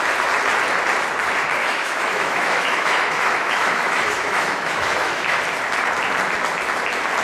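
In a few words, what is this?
applause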